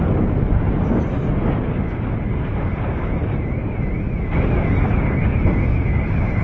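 Steady low rumble hanging over the city just after an airstrike explosion, with a high warbling alarm starting about four seconds in.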